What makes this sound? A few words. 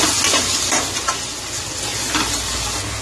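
frying pan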